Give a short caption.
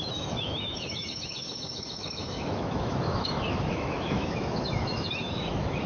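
Corncrake giving its rasping, repeated 'crex crex' call.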